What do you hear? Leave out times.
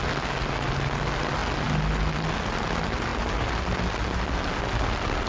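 Steady rain falling on wet stone paving and garden plants, an even hiss of drops.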